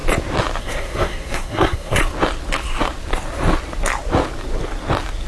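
Close-miked crunching and chewing of a crunchy green powdery sweet, with sharp crunches about three or four times a second.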